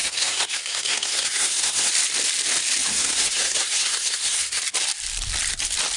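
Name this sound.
aluminium foil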